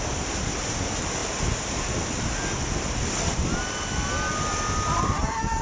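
Whitewater rapids rushing and churning around an inflatable raft, a loud steady roar of water, with wind buffeting the microphone.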